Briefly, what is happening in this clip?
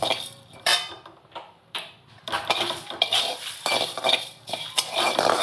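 Flat steel spatula scraping and clinking against a steel wok as whole coriander seeds and dried red chillies are stirred while dry-roasting, the seeds rattling across the metal. Irregular strokes.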